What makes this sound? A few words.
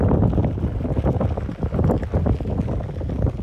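wind noise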